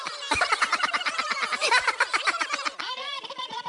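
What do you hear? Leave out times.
A crowd of spectators shouting and laughing in rapid, overlapping bursts.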